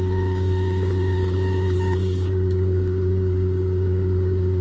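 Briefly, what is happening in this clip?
Engine running steadily.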